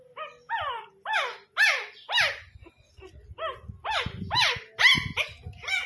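Very young puppy crying in a rapid series of about a dozen short, high yelps, each falling in pitch, two or three a second, while it is picked up and handled. Low handling rumbles run beneath the cries in the second half.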